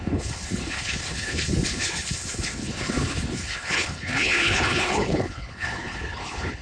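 A 1/8-scale RC off-road buggy driving on a dirt track: a high-pitched motor whine that glides up and down in pitch with the throttle, loudest about three and a half to five seconds in, then fading as the car moves away.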